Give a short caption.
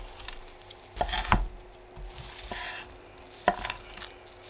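Kitchen utensils knocking and clattering, about seven sharp knocks spread irregularly and some in quick pairs, over faint sizzling of veggie chicken and bell peppers frying in a pan.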